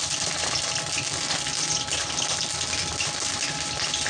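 Hand squeezing and mixing cauliflower florets with gram flour and spices in a plastic bowl: a continuous crackly rustle with many small clicks.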